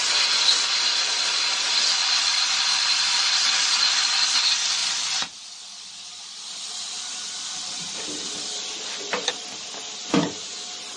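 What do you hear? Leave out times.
Velt Cut 60 plasma cutter's hand torch cutting steel at about 35 amps: the arc strikes suddenly and gives a loud, steady hiss.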